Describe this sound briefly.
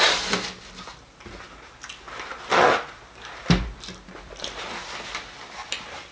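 Close-miked eating of fried fish: bites and chewing, irregular, with a few louder spells.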